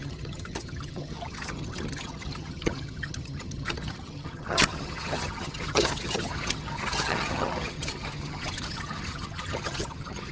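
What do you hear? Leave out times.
Wind buffeting the microphone over water lapping against the hull of a small wooden outrigger boat, with scattered small clicks and knocks throughout.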